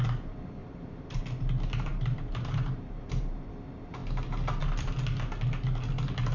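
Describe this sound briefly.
Typing on a computer keyboard in bursts of keystrokes.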